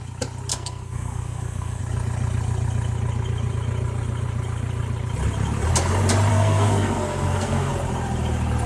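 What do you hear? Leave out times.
Engine running steadily at idle.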